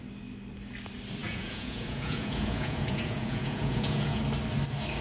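Kitchen tap turned on about a second in, water running steadily and splashing onto vegetables in a stainless-steel colander over a steel sink.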